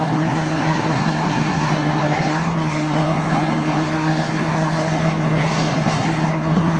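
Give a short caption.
Caterpillar D8K crawler tractors' diesel engines running steadily under load as they pull 463G hydraulic scrapers stripping topsoil, a constant low drone.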